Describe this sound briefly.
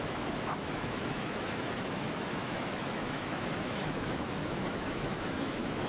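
Hurricane wind and driving rain: a loud, steady rush of noise with no let-up, the wind buffeting the microphone.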